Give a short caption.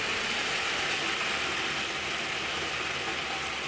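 Roomba i8+ robot vacuum running as it picks up loose Rice Krispies cereal from a hard floor.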